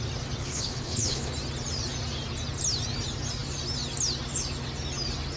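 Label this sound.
white-eye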